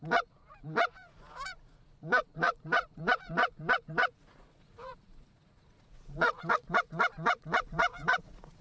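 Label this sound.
goose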